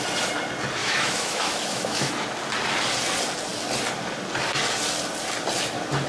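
Tamale masa worked with lard and broth being beaten in a bowl: faint, irregular soft strokes of the dough being worked.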